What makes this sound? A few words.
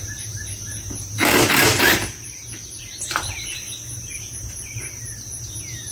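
birds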